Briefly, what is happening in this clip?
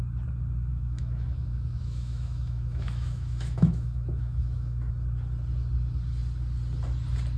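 Steady low hum.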